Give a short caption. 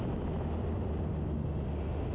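Suzuki V-Strom 650's V-twin engine running under way, its note rising and falling with the throttle, over steady wind and road noise.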